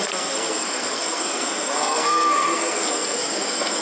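A steady, faint insect chorus with a constant high whine, typical of forest insects such as cicadas or crickets. A short, wavering pitched call rises over it about two seconds in.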